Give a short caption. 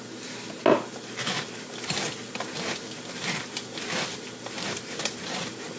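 Pineapple corer being twisted down through a pineapple.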